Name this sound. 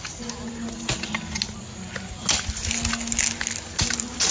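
digging tool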